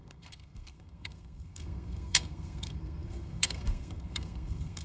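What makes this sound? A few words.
clicks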